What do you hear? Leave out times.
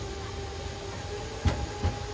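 Boardwalk tram car rolling along, its motor giving a steady whine over a low rumble. A few sharp knocks and rattles come as the car runs over the wooden boardwalk.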